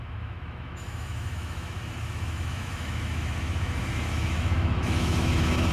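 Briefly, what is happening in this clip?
Diesel locomotive and its train approaching under power, the engine and wheel noise growing steadily louder as it nears.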